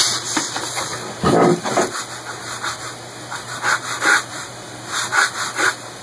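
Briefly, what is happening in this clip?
Ballpoint pen stroking across paper.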